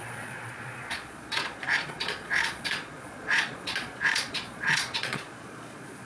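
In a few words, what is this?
glue gun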